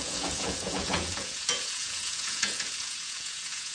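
Chopped onion, garlic, scotch bonnet pepper and tomato sizzling in hot oil in a nonstick skillet, with a steady hiss. A wooden spoon stirs and scrapes them for the first couple of seconds, then they fry on with a few crackles.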